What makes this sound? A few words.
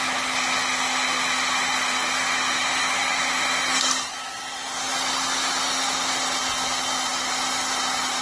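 heat gun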